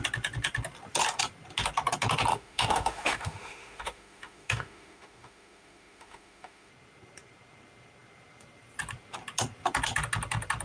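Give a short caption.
Computer keyboard typing.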